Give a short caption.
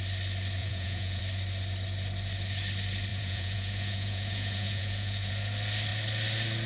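Motorcycle engine at steady cruising revs under wind and road noise, recorded from the bike.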